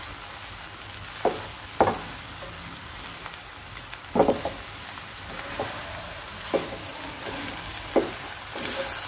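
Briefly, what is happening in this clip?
Chapati strips, vegetables and masala being stirred and tossed with a spatula in a nonstick pan.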